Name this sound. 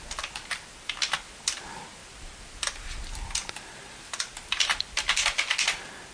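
computer keyboard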